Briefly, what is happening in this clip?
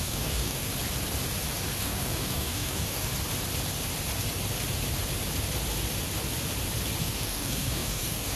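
A waterfall pouring steadily down a rock face: an even, unbroken rush of water, bright and hissy.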